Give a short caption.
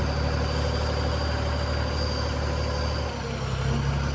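Heavy diesel engine of earthmoving machinery, running at low revs.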